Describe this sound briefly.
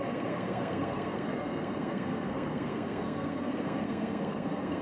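A freight train's wagons rolling away along the track: a steady rumble of wheels on rail with a faint whine over it, slowly fading.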